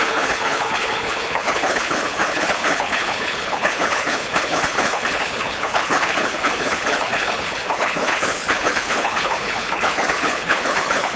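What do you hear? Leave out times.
Indian Railways passenger coaches rolling past, their wheels clattering over the rail joints in a steady clickety-clack.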